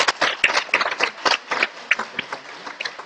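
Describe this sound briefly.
Applause from a small audience.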